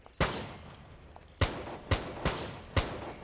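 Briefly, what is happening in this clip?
Pistol gunfire in an irregular exchange: about six loud shots, each with an echoing tail, plus a couple of fainter cracks between them.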